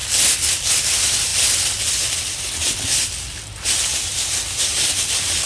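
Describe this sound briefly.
Irregular rustling of leafy undergrowth, over a steady low rumble.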